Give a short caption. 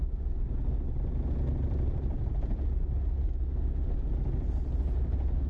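Steady low rumble of road noise inside the cabin of a 2005 Saturn Ion on the move: tyres, wind and the 2.2-litre four-cylinder engine running at road speed.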